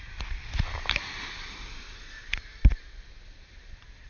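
Small surf waves breaking and washing up a sandy beach, swelling about half a second in, with several sharp knocks scattered through, the loudest about two and a half seconds in.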